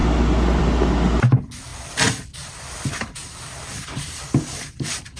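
A steady machine hum and hiss stops abruptly about a second in with a sharp knock. Then come soft scattered rustles and patters as router shavings are swept by a gloved hand off a wooden workbench and fall into a plastic bucket.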